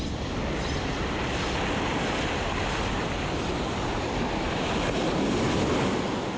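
Wind buffeting the microphone over surf washing up a sandy beach, with a wave breaking close by about five seconds in.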